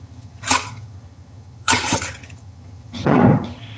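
Three short, sharp sniffs as a man smells a scented candle to judge its fragrance, the last the loudest, about three seconds in.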